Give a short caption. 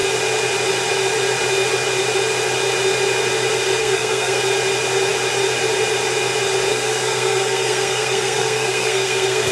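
Steady whir and hum with a few held tones, unchanging throughout, typical of a powered-up 3D printer's cooling fans and power supply.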